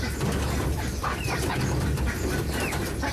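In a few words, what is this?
partridge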